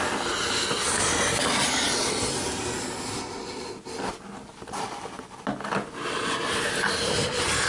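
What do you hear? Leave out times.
A metal knife blade scraping and rubbing along a cardboard box.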